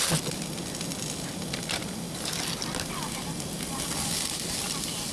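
Vegetables sizzling steadily as they stir-fry, with almost no oil, in a frying pan on a small gas canister camping stove. Chopsticks click against the pan a couple of times, and there is a brief louder burst of noise just after the start.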